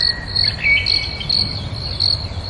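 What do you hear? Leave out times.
A cricket chirping in a high, evenly pulsed rhythm, with birds calling over it in short twittering runs that fall in pitch.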